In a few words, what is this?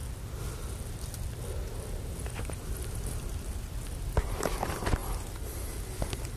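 dry leaves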